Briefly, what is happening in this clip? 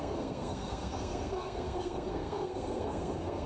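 Freight train's cars rolling past at close range: a steady, loud rumble and rattle of steel wheels on the rails that does not let up.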